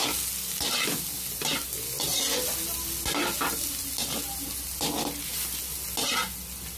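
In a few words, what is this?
stir-frying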